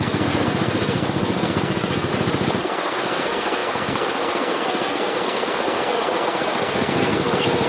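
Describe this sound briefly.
Small engine of a 7½-inch-gauge ride-on miniature locomotive running with a rapid, even chugging.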